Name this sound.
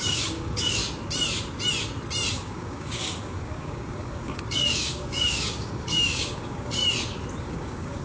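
bird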